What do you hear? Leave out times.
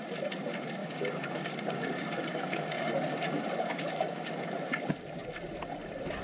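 Muffled underwater noise: a steady, dull rushing rumble with faint scattered clicks.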